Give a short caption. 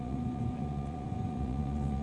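Cabin noise inside an Embraer 190 jet airliner on its approach: a steady rumble and rush of air from the airflow and the twin General Electric CF34 turbofans.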